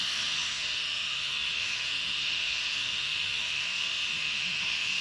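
Small cordless electric pet trimmer running with a steady buzz while trimming the fur between a cat's paw pads.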